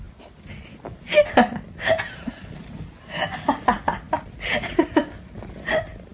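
A person chuckling and laughing in short bursts, with a few light clicks in between.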